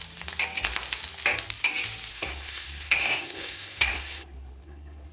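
Spatula scraping and tossing chopped taro as it sizzles in a hot pan, stir-frying it with its seasoning of pepper, five-spice powder and salt. The scraping and sizzle cut off about a second before the end.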